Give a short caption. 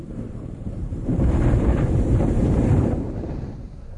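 Wind buffeting a snowboarder's action-camera microphone, with the snowboard sliding and carving through snow.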